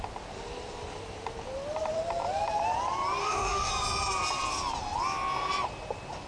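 Motors of an X-210 FPV racing quadcopter whining with the throttle: the pitch climbs steadily over a couple of seconds, holds, dips, rises again, then stops abruptly near the end.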